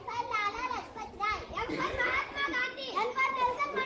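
Children's voices talking, high-pitched and overlapping.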